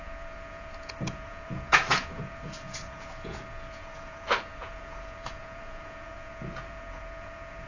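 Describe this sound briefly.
Steady electrical hum with a few sharp clicks over it.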